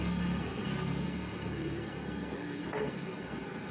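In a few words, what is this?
background noise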